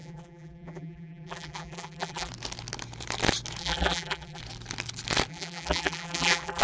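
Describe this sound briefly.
Foil card-pack wrapper being torn open and crinkled by hand: a few faint ticks.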